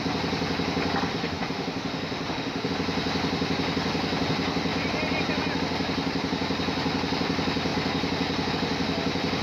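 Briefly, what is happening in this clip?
Sawmill band saw running steadily, its blade cutting lengthwise through a rain tree log.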